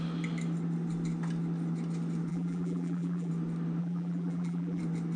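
Spice shaker shaken over seasoned fish in a glass baking dish, a run of small irregular ticks from the granules and shaker, over a steady low hum.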